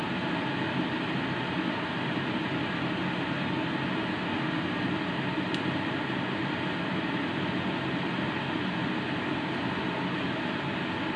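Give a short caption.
Steady, unchanging kitchen drone with faint humming tones in it, the background of a stove while cooking oil heats in an empty pan.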